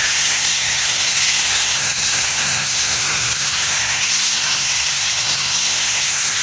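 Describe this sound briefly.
The small engine of a one-bagger concrete mixer running steadily under a loud, even hiss.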